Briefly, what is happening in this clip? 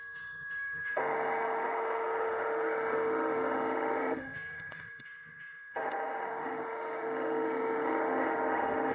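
Approaching locomotive's air horn sounding for a grade crossing.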